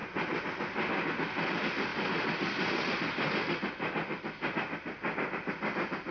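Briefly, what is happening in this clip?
Steam tank locomotive working a train past.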